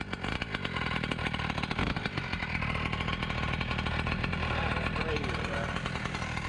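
Small two-stroke gasoline engine of a large-scale RC monster truck running steadily, a fast even buzzing putter, with voices talking in the background.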